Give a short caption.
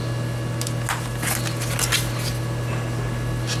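Handling noise from two white Lenovo smartphones (A820 and P780) being moved about in the hands. Their plastic bodies give light clicks and rubs against each other and the fingers.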